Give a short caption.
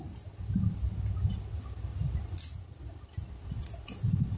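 Hands handling a cardboard smartphone box in its plastic wrap: scattered clicks and taps.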